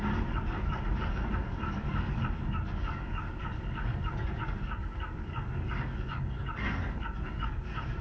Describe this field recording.
contact microphones on a rusty wire